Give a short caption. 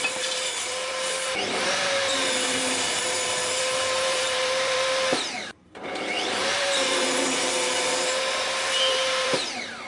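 Table saw running with a steady whine while crosscutting a wooden board into short pieces, the pitch wavering briefly as each cut begins.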